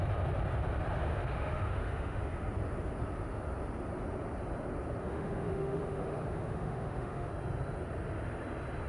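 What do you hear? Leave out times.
Boeing 737's twin jet engines at takeoff thrust during the takeoff roll and climb-out, with whining fan tones over a steady rumble.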